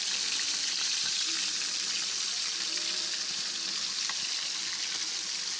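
Tilapia frying in hot oil: a steady sizzle with small scattered crackles.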